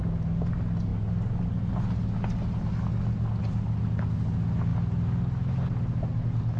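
Pickup truck engine running low and steady while climbing a gravel mountain trail, heard from inside the cab, with scattered faint clicks. The engine note shifts slightly about five seconds in.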